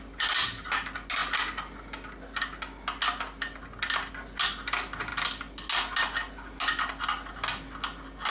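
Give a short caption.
Quick runs of small metallic clicks and clatter from the steel action parts of an M1 Garand being worked back into the receiver as the bolt is refitted.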